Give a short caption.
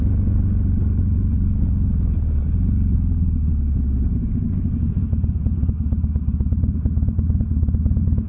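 Motorcycle engine running under way, heard from on the bike.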